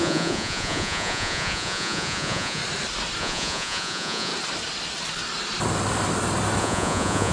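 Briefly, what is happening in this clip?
Pressure washer spraying water onto a muddy skid steer: a continuous hissing spray.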